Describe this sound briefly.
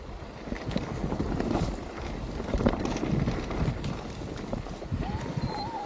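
Mountain bike riding down a rough trail: rumble and wind on the microphone, with irregular rattles and knocks from the bike.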